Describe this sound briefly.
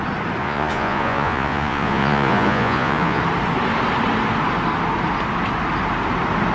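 Street traffic.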